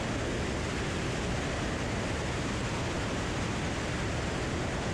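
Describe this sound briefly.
Cirrus SR22 single-engine propeller plane in steady cruise, heard from outside in the airflow: a loud, unbroken rush of wind over the microphone with the low drone of the piston engine and propeller beneath it.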